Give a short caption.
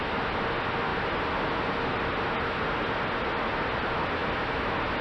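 Steady, loud rushing noise with a faint constant hum underneath, picked up by a camera riding on a radio-controlled plane in flight: airflow and motor noise. The level stays even throughout, without swells.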